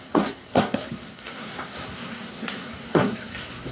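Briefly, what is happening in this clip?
Household knocks and clatter.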